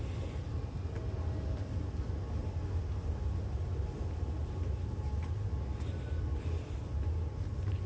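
Steady low rumble with a hiss over it: the background noise inside a metro station, with a few faint clicks.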